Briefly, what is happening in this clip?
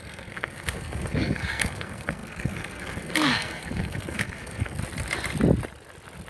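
Bicycle being ridden over grass and a gravel track.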